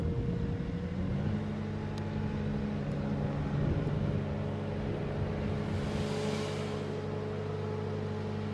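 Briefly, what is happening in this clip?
Caterpillar 257B compact track loader's diesel engine running steadily.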